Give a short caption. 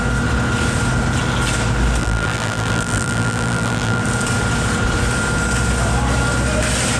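Steady machinery hum with a constant whine, under repeated short scraping strokes of hand trowels on wet concrete.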